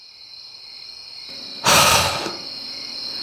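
Steady, high chirring of crickets in a night-time forest ambience, with one loud breathy sigh a little over one and a half seconds in.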